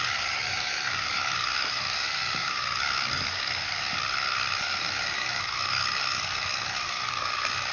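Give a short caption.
Small electric motor and gearbox of a homemade model tractor whining steadily as it drives under load, dragging a miniature disc harrow through sand.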